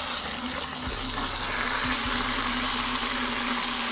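Garden hose spray nozzle jetting water into a bucket of car-wash soap, a steady rushing splash as the bucket fills and the suds foam up, with a steady low hum underneath.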